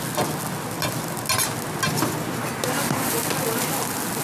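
Hotteok sizzling on a hot griddle, cooked without oil, under a steady hiss. Several sharp metal clicks break in as the stainless-steel disc presses are handled on the pancakes.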